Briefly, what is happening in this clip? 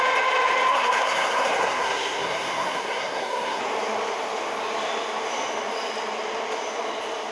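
Osaka Metro Midosuji Line subway train pulling out of the platform.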